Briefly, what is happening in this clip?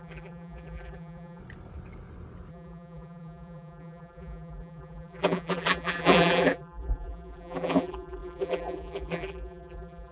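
Die-cast toy cars being handled.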